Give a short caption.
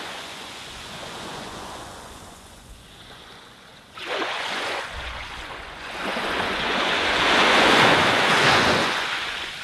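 Ocean surf.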